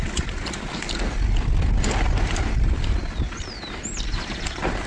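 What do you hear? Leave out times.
Giant mountain bike descending a dirt trail: knobby tyres rolling over rough ground with a low rumble, and frequent sharp clicks and rattles from the bike's chain and frame over bumps.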